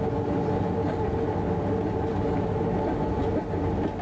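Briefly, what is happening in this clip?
Electric locomotive running steadily at speed, heard from inside its cab: a constant hum from the traction equipment over the rumble of the wheels on the rails, with occasional clicks from the track.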